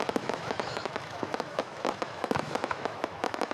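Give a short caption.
Aerial fireworks shells bursting overhead.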